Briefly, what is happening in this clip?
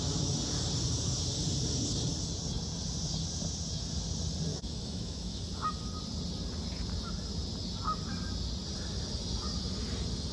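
Steady high drone of cicadas.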